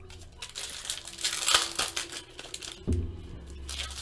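Foil baseball-card pack wrappers crinkling and rustling in the hands as packs are opened. The rustle comes in uneven bursts and is loudest about one and a half seconds in.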